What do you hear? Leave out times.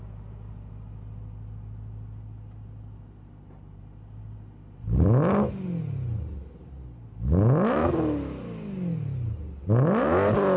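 Porsche 991.1 GT3 RS flat-six revving in repeated rises and falls.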